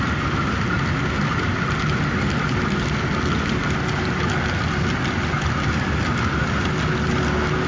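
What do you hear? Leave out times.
HO-scale model passenger train running along layout track: a steady mechanical running noise with a hiss over it.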